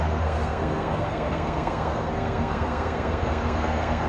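Eurocopter Tiger attack helicopters hovering: a steady low drone of rotors and turbines with no change in level and no shots.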